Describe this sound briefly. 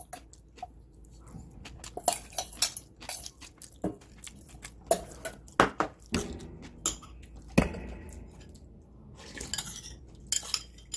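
Metal spoon clinking and scraping against a stainless steel mixing bowl as food is scooped out of the nearly empty bowl, in many irregular sharp clinks with short scrapes between them.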